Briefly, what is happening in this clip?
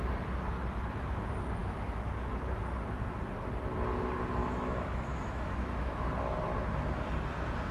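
Piper PA-46 350P's turbocharged six-cylinder piston engine running at taxi power, heard at a distance as a steady low rumble.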